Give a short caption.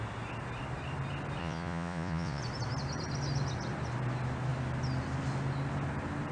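Outdoor ambience: small birds chirping now and then in short trills over a steady low hum.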